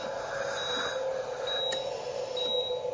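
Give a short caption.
A hospital patient monitor beeping.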